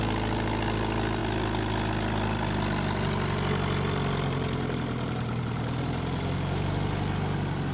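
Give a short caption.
Klemm 35D light monoplane's small four-cylinder inverted inline piston engine idling with the propeller turning as the aircraft taxies slowly on grass, a steady low drone. The sound dips sharply for an instant a little before the three-quarter mark.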